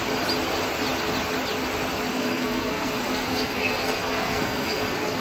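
Steady rushing of a fast-flowing river, with a few faint, short high chirps now and then.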